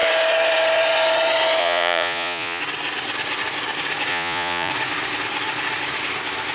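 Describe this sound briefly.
Model train sound system blowing a chime whistle.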